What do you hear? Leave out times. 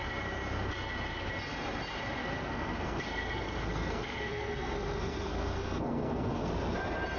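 A forklift running as it shoves a heavy steel wood chipper into a shipping container, the machine's steel base scraping and squealing against the container floor. Loud and steady throughout, with high squeals that come and go over a wavering lower whine.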